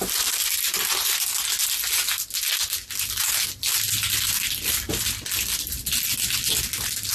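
Thin plastic packaging crinkling and being torn open by hand: a dense, continuous run of crackles.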